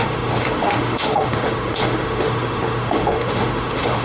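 Spatula knocking and scraping against a nonstick frying pan as asparagus pieces are stirred and tossed, giving irregular sharp clicks about once or twice a second.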